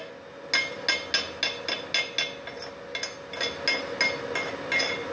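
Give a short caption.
Chipping hammer tapping slag off a short stick-weld bead on steel plate.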